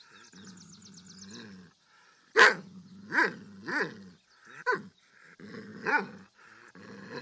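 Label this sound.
goat, dog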